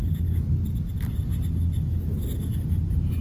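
Graphite pencil scratching on paper in a spiral-bound notebook as letters are written, in short faint strokes over a steady low hum.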